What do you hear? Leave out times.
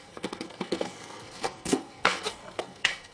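Kittens scrabbling about on the cardboard floor of a box: irregular sharp scratches and taps of small claws and paws on cardboard.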